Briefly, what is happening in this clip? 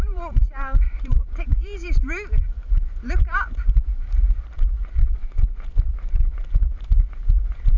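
Running footsteps on a dirt forest trail, a steady train of footfalls, over a low rumble from the moving camera's microphone.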